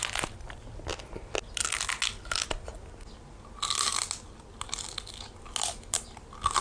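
Crunching and chewing of crispy roast pork skin, heard as irregular crackly bites in several clusters.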